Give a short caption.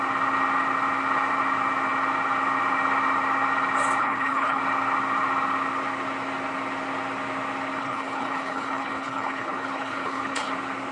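Milling machine spindle running with a steady hum.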